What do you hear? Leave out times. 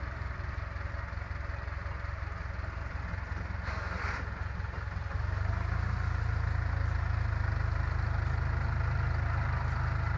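Farm tractor diesel engine running while working in deep mud to pull out a stuck tractor.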